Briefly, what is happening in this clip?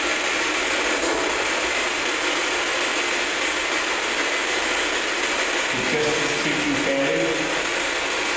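A spirit box sweeping rapidly through radio stations, giving a steady, choppy rush of static. A few brief snatches of voice-like radio sound break through it.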